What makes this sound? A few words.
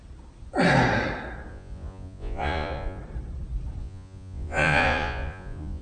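breathing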